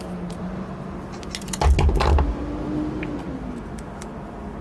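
Sharp clicks and knocks of hookup wire and small side cutters being handled at a workbench, with a loud cluster of them about two seconds in and faint ticks around it.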